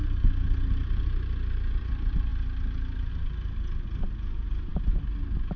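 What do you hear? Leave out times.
1986 JCB telehandler's diesel engine running as the machine drives with a load of brash on its forks.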